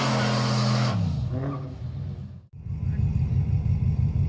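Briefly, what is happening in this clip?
Drag race car engine being revved up and down in repeated blips. After a short break it runs at a steady, lumpy pulsing idle.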